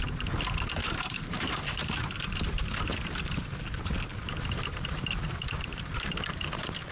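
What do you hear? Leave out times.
Golf trolley rolling over bumpy grass: a steady rumble from the wheels with continual rattling and clicking of the clubs and trolley frame.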